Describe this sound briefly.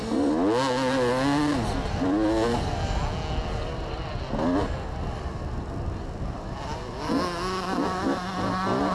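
Dirt bike engine racing along a trail, its revs rising and falling over and over as the rider works the throttle through turns and straights, heard close up from a camera on the bike.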